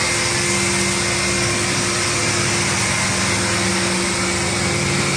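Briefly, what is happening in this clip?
Corded electric insecticide fogger running steadily, its motor and blower whirring as it sprays fog.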